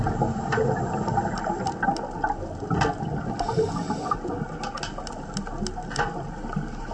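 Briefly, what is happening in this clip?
Underwater ambience: a steady wash of water noise with gurgling, and many short sharp clicks scattered throughout.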